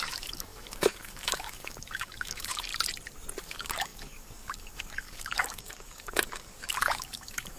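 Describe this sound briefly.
Muddy water splashing and sloshing in short, irregular bursts.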